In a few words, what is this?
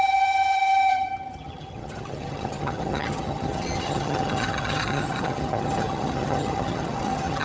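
steam locomotive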